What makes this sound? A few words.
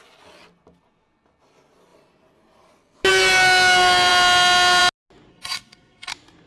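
horn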